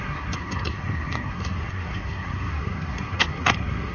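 Boeing 747 jet engines heard from beside the runway: a steady low rumble with a thin whine that slowly rises in pitch. Two sharp clicks sound about three and a half seconds in.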